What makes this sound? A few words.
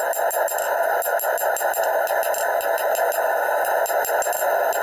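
hammer on anvil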